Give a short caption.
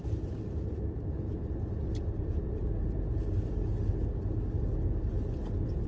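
Car cabin road noise from a car being driven: a steady low rumble of engine and tyres.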